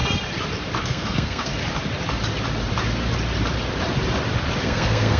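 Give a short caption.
Horse's hooves clip-clopping on a paved street as a horse-drawn carriage rolls along.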